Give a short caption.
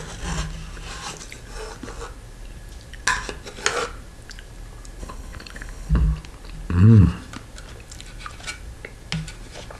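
Eating a gelatin snack from a small plastic cup with a metal teaspoon: soft mouth and chewing sounds, with light clicks and scrapes of the spoon against the cup as it is scraped out.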